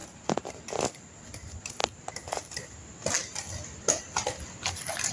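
Irregular clicks and scuffs of steps and inline-skate wheels on asphalt, a few sharp clacks among softer scrapes over a faint hiss.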